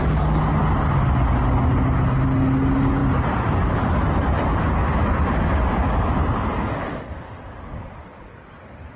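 Loud, steady engine roar with a low hum, falling away sharply about three-quarters of the way through.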